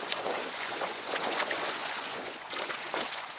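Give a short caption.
Choppy lake water lapping and splashing, with wind rushing over the microphone in a hiss that swells and eases.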